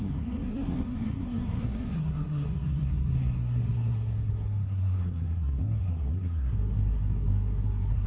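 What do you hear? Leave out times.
Yamaha R6 600cc inline-four sportbike engine held at a steady high-revving note.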